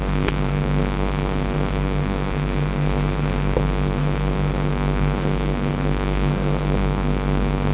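Aquarium filter pump's steady hum heard underwater, a low tone pulsing about four times a second, with two faint clicks about a half and three and a half seconds in.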